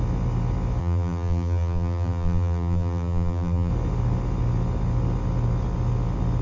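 Steady running hum of a 3-ton central air conditioner's outdoor unit, compressor and condenser fan, powered by a portable gas generator that is running too. The compressor is running under load after starting through a soft start.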